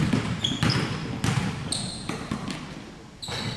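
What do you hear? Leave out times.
Basketballs bouncing on a gym's hardwood floor: several separate thuds, each echoing in the large hall, with short high-pitched sneaker squeaks in between.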